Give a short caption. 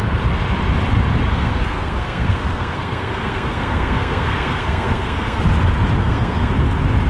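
Harbour ambience: a steady low rumble.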